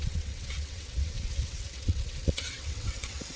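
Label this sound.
frying food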